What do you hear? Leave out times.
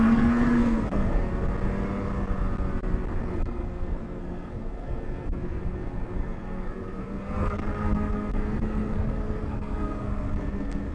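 Snowmobile engine and track running along a snow trail.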